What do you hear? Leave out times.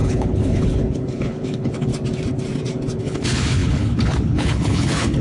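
Fried dough twist being rolled and pressed in a plate of granulated sugar: faint, gritty rustling and scraping of sugar crystals with small scratchy ticks.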